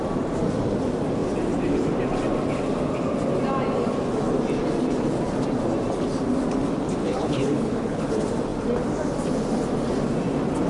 Strasbourg, Place de la Cathedrale, Frankreich - Inside the Cathedral Notre Dame
Inside the cathedrale. The mass on Palm Sunday had just finished, lots of people leaving and entering the church at the same time, the organ is still playing.
Strasbourg, France, 13 April, ~12:00